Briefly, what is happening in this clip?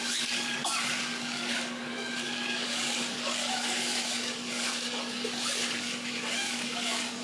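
Battery-powered toy car's small electric motor whirring steadily as it runs along a plastic track, with a few sharp clicks.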